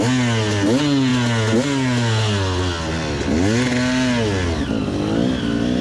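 KTM 300 EXC two-stroke enduro engine revving up and easing off about four times as the bike accelerates and weaves, then running at a steadier pitch over the last couple of seconds.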